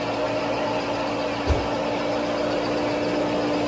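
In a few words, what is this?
model tractor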